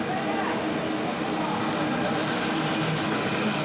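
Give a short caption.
Background voices of people talking in a velodrome over a steady low hum, consistent with the keirin pacing motorbike's engine running at an even speed ahead of the riders.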